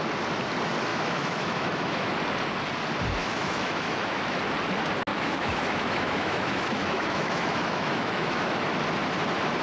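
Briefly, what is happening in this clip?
Whitewater rapids of the Fraser River.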